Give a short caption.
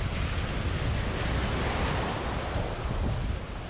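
Small ocean waves breaking and washing up the sand.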